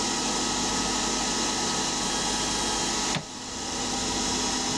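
Hercus PC200 CNC lathe running with its spindle turning a small brass part, a steady hiss with several fixed whining tones. A sharp click comes a little over three seconds in, after which the sound drops and then builds back up.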